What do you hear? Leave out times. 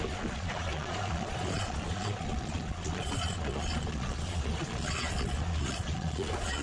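Fishing boat's engine running with a steady low rumble, with irregular clicks and knocks throughout.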